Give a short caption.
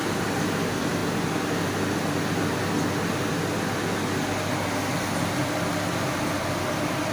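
Steady rushing noise of a gas stove burner turned down to a low flame under a wok of simmering sauce.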